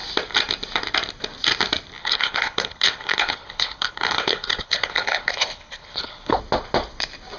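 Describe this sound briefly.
Fingers and fingernails rapidly scratching and tapping on a luchador-style wrestling mask.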